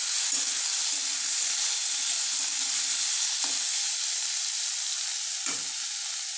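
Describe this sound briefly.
Bitter gourd and pumpkin pieces sizzling in hot mustard oil in a metal kadai over a medium gas flame, with a spatula stirring and scraping through them and now and then knocking against the pan.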